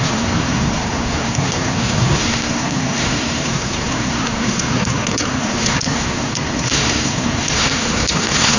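Loose soil and dry leaf litter rustling as a hand scrapes dirt over a small hole. From about halfway through come scattered sharp crunches of dry leaves.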